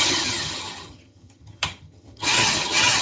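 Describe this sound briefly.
Cordless drill boring into wood.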